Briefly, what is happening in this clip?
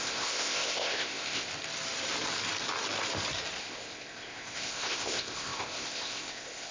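Vacuum cleaner sucking up dry test debris.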